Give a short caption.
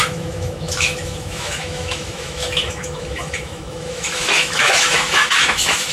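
Hooked smallmouth bass splashing in a hole in the ice as it is landed by hand.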